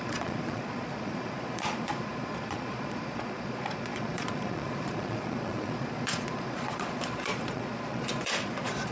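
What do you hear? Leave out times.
Irregular sharp clicks and knocks of plastic laptop casing parts and a small screwdriver being handled during disassembly of a ThinkPad Helix keyboard dock, over a steady background hiss.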